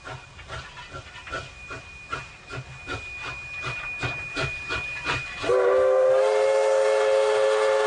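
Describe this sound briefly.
Victorian Railways K class 2-8-0 steam locomotive K163 working a train, its exhaust beating in a steady rhythm.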